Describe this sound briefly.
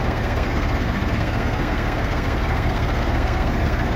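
Mercedes-Benz 1622 truck's diesel engine running steadily while it drives the hydraulics that raise the Meiller tipper body.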